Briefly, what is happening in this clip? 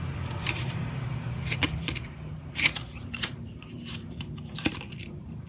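Glossy photo cards being handled, flicked apart and pressed onto a wall: irregular light clicks and taps, over a faint low hum.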